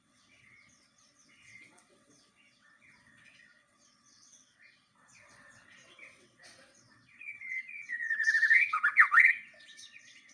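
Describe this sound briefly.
White-rumped shama (murai batu) singing.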